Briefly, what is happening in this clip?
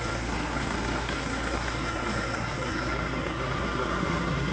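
Engine of a Ventrac SSV stand-on sidewalk snow vehicle running steadily under load while it clears snow.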